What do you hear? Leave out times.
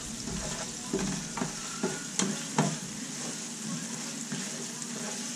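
Chili sizzling in a frying pan as a spatula stirs it, with a steady hiss.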